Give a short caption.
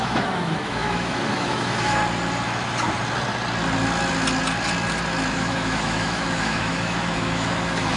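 Liebherr R930 crawler excavator's diesel engine running steadily as it works its hydraulics to swing and dig, its pitch rising and falling now and then under load.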